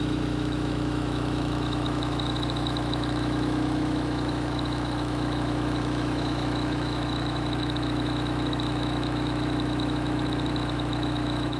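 Philking JF4200iE2R inverter generator running steadily under a welding machine's load, a low engine hum with a thin high whine on top that comes and goes.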